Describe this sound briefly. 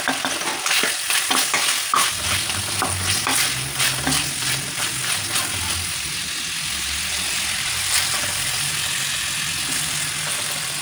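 Wooden spoon scraping and clicking against a metal karahi as chicken is stirred and fried in ghee, over a faint steady sizzle.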